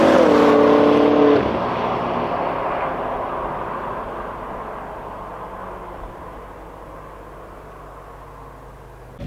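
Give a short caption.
Tuned BMW M5 F10's twin-turbo V8 with Akrapovic exhaust accelerating flat out through the gears, its note rising from far off.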